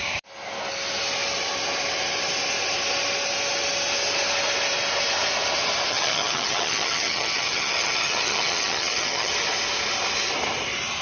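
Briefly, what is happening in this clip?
Wet vacuum cleaner running, its wide clear plastic carpet nozzle sucking dirty water out of a soaked carpet: a steady rushing hiss over a faint motor whine.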